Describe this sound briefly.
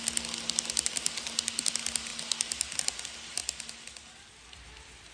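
HO-gauge model electric train passing close by, its wheels clicking rapidly over the rail joints over a steady motor hum.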